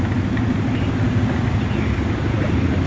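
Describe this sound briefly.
Steady low rumble of vehicle engines and road traffic, holding an even level throughout.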